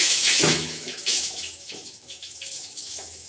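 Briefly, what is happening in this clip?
Water poured from a plastic mug over long hair, splashing and streaming down onto the floor, loud and irregular, swelling and easing off again and again.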